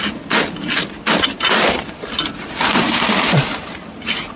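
A small hand shovel digging into loose soil at the base of a cassava plant: several short, quiet scrapes a second or so apart.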